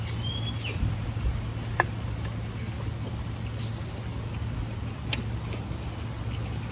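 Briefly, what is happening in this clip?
A canned highball poured into a mug, a faint trickle under a steady low hum.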